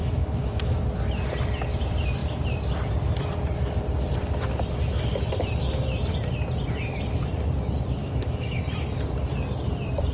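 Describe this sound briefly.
Many small birds chirping and twittering in a dawn chorus over a low steady outdoor rumble, with scattered faint clicks.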